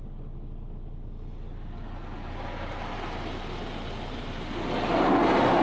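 Car wash spot-free rinse water spraying onto a car, heard from inside the cabin: a steady hiss of spray on the roof and windows that grows louder about two seconds in and again near the end as the spray comes closer.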